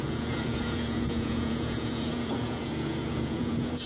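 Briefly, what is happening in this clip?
Caterpillar 336 excavator's diesel engine running steadily while it digs and loads dirt into a dump truck, with a few scattered clanks and knocks from the bucket and dumped material.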